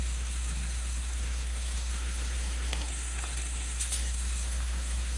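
Steady low electrical hum of the recording setup, with a few faint clicks in the middle, the clearest a quick pair about three and a half seconds in: a computer mouse being clicked.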